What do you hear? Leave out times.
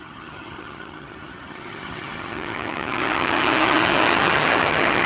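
Diesel locomotive with passenger coaches approaching with a steady engine drone that grows louder.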